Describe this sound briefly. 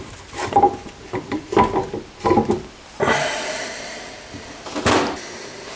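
Metal-on-metal clicks and clunks as the ring-gear carrier is worked into the BMW E46 differential housing by hand.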